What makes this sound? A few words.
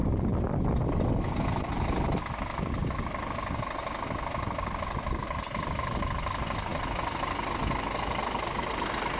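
truck engine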